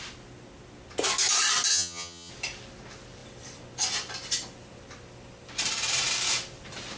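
Metallic clicks and rattling from a Gray/Western 50G three-slot payphone's mechanism being worked by hand, in three short bursts with small clicks between.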